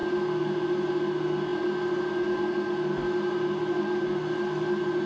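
Electric stand mixer running steadily, whipping marshmallow filling in its bowl: a constant motor whine that holds one pitch throughout.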